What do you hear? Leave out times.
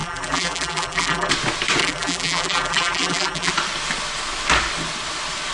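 Chicken mince frying in a pan, with a steady sizzle.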